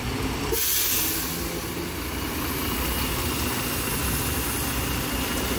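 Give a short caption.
City bus engine running as the bus drives slowly past, close by, with a steady low rumble.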